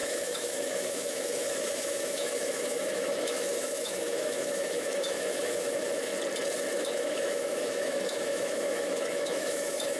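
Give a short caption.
A commercial wok stove keeps up a steady hum while a metal ladle scrapes and clicks against the wok as vegetables are stir-fried.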